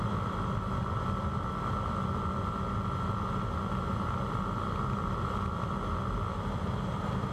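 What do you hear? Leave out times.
Motorcycle riding at about 90 km/h on a highway: steady engine and wind noise.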